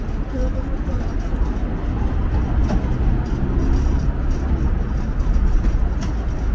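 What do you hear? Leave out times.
City street ambience: a steady low traffic rumble with faint voices in the background.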